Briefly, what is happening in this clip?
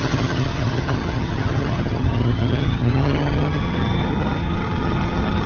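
Kitfox light aircraft's engine and propeller running steadily at low power.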